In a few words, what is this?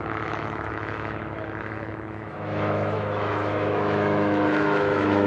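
airplane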